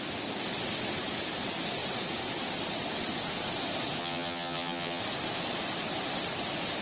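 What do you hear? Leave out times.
Floodwater of a swollen river rushing and churning.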